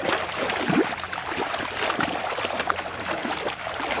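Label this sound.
water splashing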